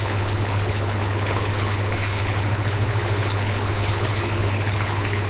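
Marinated goat brain pieces frying in hot oil on a tawa over a low flame: a steady sizzle and bubbling while a spatula gently turns them. A steady low hum runs underneath.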